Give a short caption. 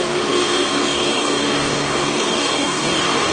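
Panasonic Jet-Flo MC-6220 upright vacuum cleaner running steadily while pushed back and forth over carpet, a continuous motor rush with a steady high whine on top.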